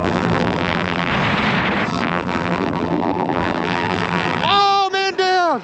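Wind buffeting the helmet camera's microphone while riding a Sur-Ron electric dirt bike along a dirt track. Near the end a person gives a long, loud yell that drops in pitch as it ends.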